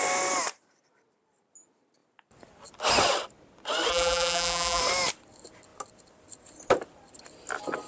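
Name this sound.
cordless drill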